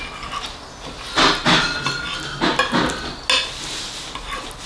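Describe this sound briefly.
Metal fork and spoon scraping and clinking against a ceramic dinner plate while mashed-potato fish pie is scooped up.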